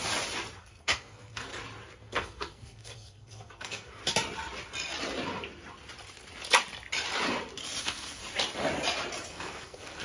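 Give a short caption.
Hand-mixing and laying of concrete: shovels and trowels scraping through wet concrete and gravel, with metal mortar pans clanking as concrete is tipped out and spread. The strokes are irregular and come throughout.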